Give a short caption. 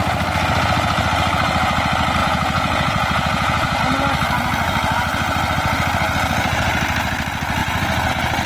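Single-cylinder diesel engine of a walk-behind power tiller running steadily while the machine works through deep mud and water in a flooded paddy field.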